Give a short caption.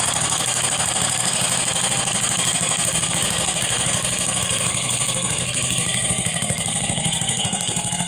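Wheel Horse garden tractor's engine running steadily under load as it pulls a weighted sled.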